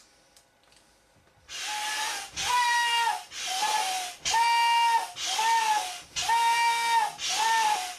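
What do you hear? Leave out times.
Hand pump inflating a large vinyl inflatable flamingo through a hose.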